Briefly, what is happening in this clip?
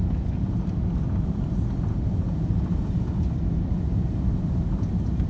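Steady low rumble inside the cabin of an Airbus A330-300 on approach with its flaps extended: engine and airflow noise.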